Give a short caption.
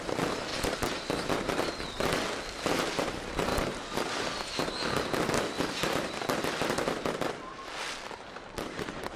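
Fireworks going off in a dense, continuous barrage: many overlapping bangs of bursting aerial shells with crackling stars, without a break.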